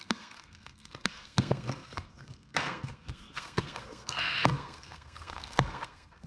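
Cardboard shipping box being handled and opened by hand: a series of sharp taps and knocks on the cardboard, with scraping and tearing of packing tape and flaps in between, the longest stretch about three and a half to four and a half seconds in.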